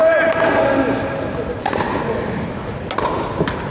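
Tennis ball struck by rackets in a rally on a grass court: a serve and the shots after it, three sharp pops about a second and a quarter apart. A fainter tick comes shortly after the last hit.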